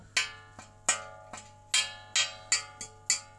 Sound effects > Objects / House appliances
Pan Percussion
Sound created hitting metal sieve pan with spoon.
Kitchen, Metal